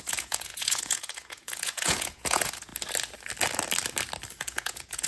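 Crinkling and crackling of a heat-sealed trading card pack wrapper as it is pulled and torn open by hand, in a rapid run of small crackles.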